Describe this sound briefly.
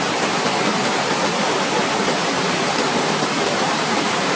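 Waterfall: a steady, even rush of falling water that does not change in level, with little deep rumble.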